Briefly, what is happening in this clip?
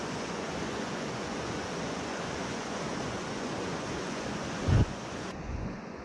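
Rushing river rapids: a steady, even roar of fast water over rocks.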